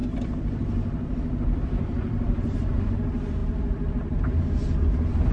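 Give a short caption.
Car engine and road noise heard from inside the cabin while driving.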